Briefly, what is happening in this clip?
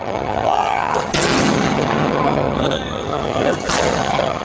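Black-powder muskets firing a ragged series of shots.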